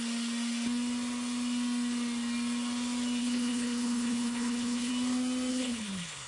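Lathe motor running at a steady pitch, spinning the welded exhaust header pipe while it is sanded with 600-grit paper. About six seconds in it is switched off and winds down to a stop.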